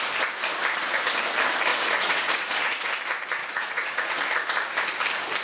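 Audience applauding: many hands clapping, dense and fairly even.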